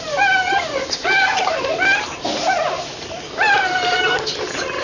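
Pekingese puppies whining: about five short, high-pitched whines, each wavering slightly in pitch.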